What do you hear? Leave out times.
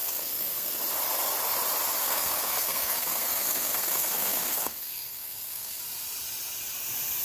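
CNC plasma cutter torch cutting steel plate: a loud, steady hiss as the arc burns through the metal.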